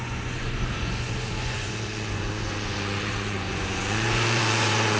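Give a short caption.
Mitsubishi Pajero's engine under heavy load, held at steady revs as it climbs a soft sand hill.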